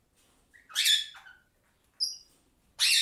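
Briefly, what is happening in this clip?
Sulphur-crested cockatoo screeching.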